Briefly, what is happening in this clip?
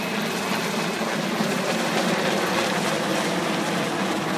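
Sikorsky S-61A-4 Nuri helicopter flying overhead, its main rotor and twin turboshaft engines running with a steady, loud drone.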